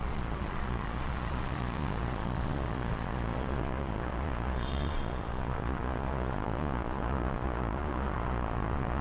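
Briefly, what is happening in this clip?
Steady road noise of a motor scooter riding through city traffic: wind rumbling on the microphone over the scooter's engine and the passing cars and trucks.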